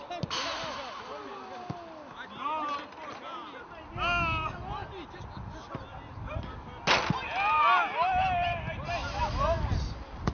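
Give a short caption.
Footballs being kicked on a training pitch.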